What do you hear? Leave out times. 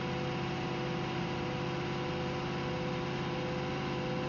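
Freshly built 350 cubic-inch Chevy small-block V8 marine inboard engine running on its first start.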